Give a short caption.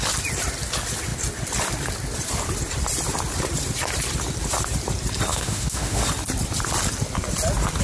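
Footsteps crunching and snapping on dry leaf litter and twigs as people push through brushy undergrowth.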